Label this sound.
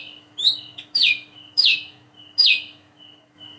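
sunbird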